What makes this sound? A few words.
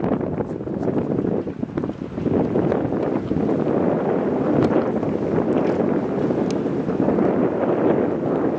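wind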